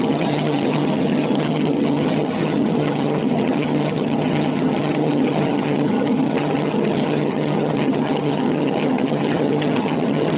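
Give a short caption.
Drum-type chicken plucker running steadily: its motor drives the spinning tub, churning scalded broiler chickens against the rubber plucking fingers, with water splashing as it is poured in. A loud, even hum with no let-up.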